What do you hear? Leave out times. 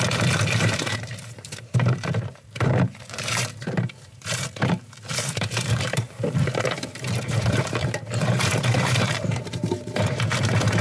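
Washing machine churning an overloaded, foamy load of dog bedding and blankets: uneven wet sloshing and squelching through the suds.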